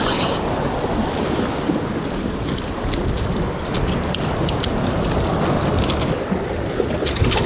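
Waves washing against rocks, with wind buffeting the microphone; from about two and a half seconds in, a scatter of sharp clicks and taps.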